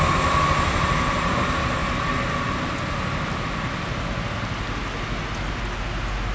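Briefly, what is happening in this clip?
A WestBahn electric train running away from a station stop.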